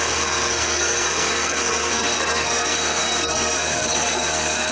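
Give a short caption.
Nilfisk C135.1 pressure washer running steadily, a constant motor-and-pump whine with the hiss of water spraying out through the rotating soft-bristle multi-brush head as it scrubs a car's bodywork.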